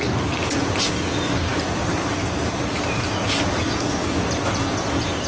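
Virginia opossum eating from a plastic bowl: small wet chewing and licking clicks, louder about a second in and again about three and a half seconds in, over a steady low background hiss.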